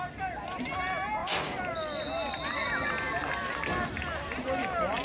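Many voices of football spectators shouting and cheering at once during a youth football play. A sharp crack about a second in, then a short steady whistle blast about one and a half seconds in, typical of a referee's whistle ending the play.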